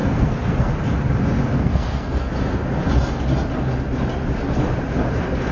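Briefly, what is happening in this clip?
Tatra T3 tram running along the track, heard from inside the passenger saloon: a steady loud rumble of wheels on rails and the rattling car body.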